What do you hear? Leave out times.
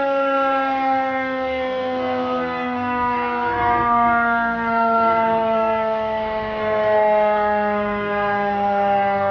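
Model 5 outdoor warning siren sounding a steady tone.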